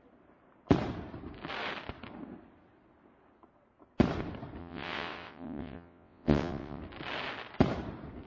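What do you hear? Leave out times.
Aerial fireworks bursting.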